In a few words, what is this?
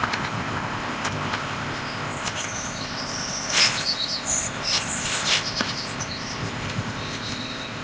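stream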